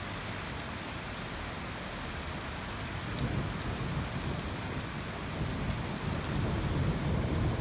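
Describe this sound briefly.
Steady rain hissing.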